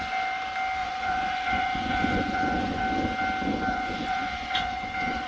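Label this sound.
level crossing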